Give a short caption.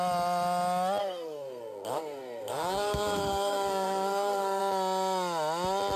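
Echo two-stroke chainsaw with .325 chain running at full throttle and cutting through a log, the engine pitch dipping under load in each cut and rising again between them.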